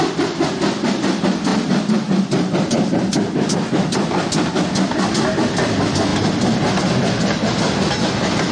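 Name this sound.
steam locomotive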